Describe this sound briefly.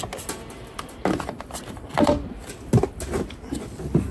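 Clicks, rattles and knocks of parts being handled on a new ATV.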